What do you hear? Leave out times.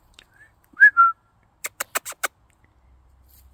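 A person whistling: a faint falling whistle.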